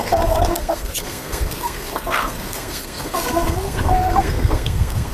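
Dominant hens clucking: two short bouts of wavering calls, about half a second in and again about three and a half seconds in.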